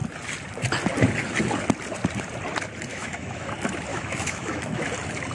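Choppy sea water splashing and lapping against a small outrigger boat, with wind noise and scattered light knocks.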